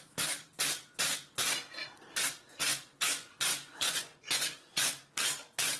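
A rounding hammer striking a small forged iron hand on the anvil in a steady rhythm, about fifteen ringing blows at roughly two and a half a second, shaping the fingers.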